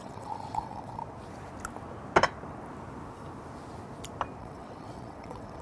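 Liquor poured from glass bottles into a drinking glass: soju first, then beer, mixed into somaek. A sharp clink, the loudest sound, comes a little under two and a half seconds in, with a few fainter clicks around it.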